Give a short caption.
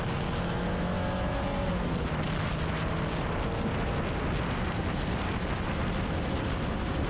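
Open-wheel single-seater race car's engine heard from the onboard camera at speed, its pitch climbing and falling with throttle and gear changes through the corners, over a steady rush of wind and road noise.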